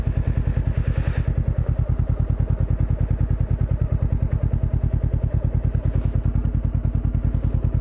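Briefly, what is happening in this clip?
Honda CBR500R's parallel-twin engine running at low revs as the bike slows to a stop, with a steady, even throb.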